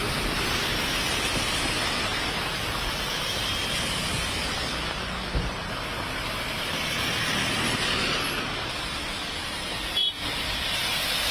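Street noise in heavy rain: a steady hiss of rain and vehicle traffic on waterlogged roads, with a brief break near the end.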